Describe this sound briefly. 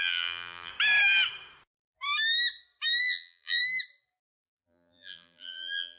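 Eagle giving repeated shrill calls in quick groups.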